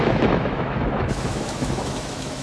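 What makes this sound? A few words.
thunderstorm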